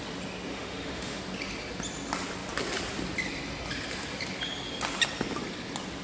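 Badminton rally: rackets striking a shuttlecock several times in sharp cracks, with short squeaks of shoes on the court floor, over a steady hall hum.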